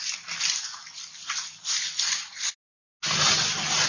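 Dry fallen leaves rustling and crackling in irregular bursts as macaques shift about in the leaf litter. The sound drops out completely for about half a second two-thirds of the way in, then returns denser.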